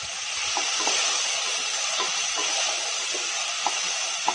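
Chopped onion and tomato sizzling in hot oil in an aluminium pressure cooker as they are stirred with a wooden spatula: a steady frying hiss with scattered small ticks.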